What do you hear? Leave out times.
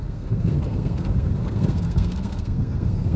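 Inside a 1997 Honda CR-V driving over a dirt road: a steady low rumble of tyres and suspension on the rough surface, with frequent small knocks and rattles.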